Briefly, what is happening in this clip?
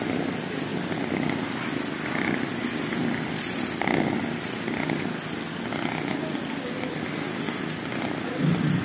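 Small tabby and calico kittens purring softly and steadily.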